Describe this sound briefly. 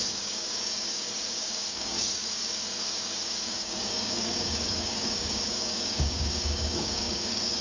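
Air spray gun with a cup hanging below it hissing steadily as it atomises paint.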